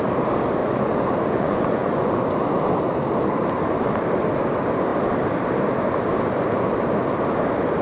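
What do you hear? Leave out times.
Steady rushing noise of wind and ocean surf on the shore, even throughout with no single event standing out.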